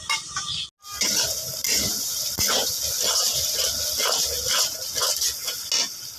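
Metal spatula stirring and scraping a thick onion, tomato and spice masala in a hot pan, with repeated scrapes over a steady sizzle. The masala is being fried down (kosha), with the tomatoes cooked soft. The stirring starts about a second in.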